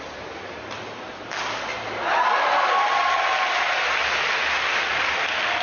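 A couple of sharp racket hits on a badminton shuttlecock end the rally. About one and a half seconds in, crowd applause and cheering swell up and hold.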